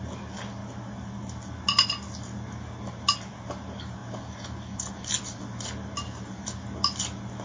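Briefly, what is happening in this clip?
Eating noodles with plastic chopsticks from a ceramic bowl: scattered sharp clicks and clinks of the chopsticks against the bowl, mixed with chewing and mouth sounds.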